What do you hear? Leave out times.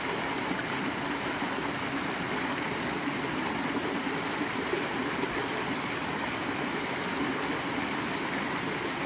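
Mountain torrent rushing and splashing over small rock cascades, a steady, even water noise.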